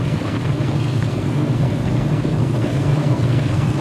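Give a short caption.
Poultry plucker running with a 15–20 lb turkey tumbling inside: a steady low motor hum under a dense rush of noise.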